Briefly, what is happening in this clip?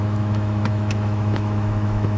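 A steady low machine hum.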